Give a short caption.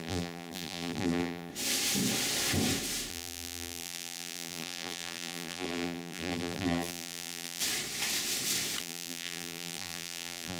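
Handling noise close to the microphone: scattered sharp knocks and clicks.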